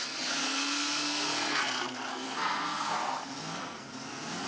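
Ford 351 Cleveland V8 in a 1972 Gran Torino revving up and down as the car spins its rear tyres doing donuts in snow, with a hissing rush over the engine note.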